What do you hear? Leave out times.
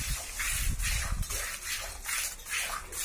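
Hand-milking a cow.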